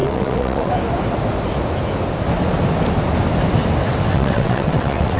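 Steady roar of breaking surf with wind on the microphone, swelling a little from about two and a half seconds in.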